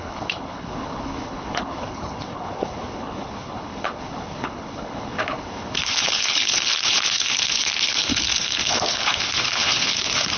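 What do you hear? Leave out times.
A few knife chops through cucumber onto a wooden cutting board.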